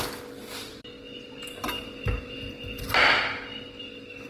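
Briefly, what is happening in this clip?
Kitchen knife chopping peeled potatoes on a plastic cutting board: a few sharp knocks.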